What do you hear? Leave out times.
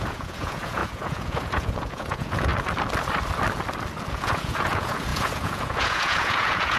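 Windstorm gusting over the microphone with a low rumble, and the clear plastic sheeting of a tent rattling and crackling in it.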